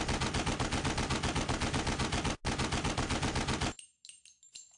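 A long burst of rapid automatic gunfire, about seven shots a second, with a brief break about two and a half seconds in. It stops about four seconds in and gives way to light, ringing metallic clinks.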